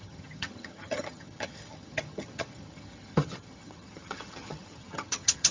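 Gas hob's spark igniter clicking rapidly, about six sharp clicks a second, starting near the end as a burner is lit to warm milk. Before it, a few light clicks and one soft knock about three and a half seconds in as a small pan is handled on the hob.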